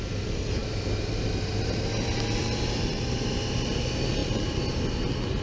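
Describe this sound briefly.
Motorcycle riding at speed, heard from a camera on its own fairing: steady wind rush over the microphone with the engine's note underneath.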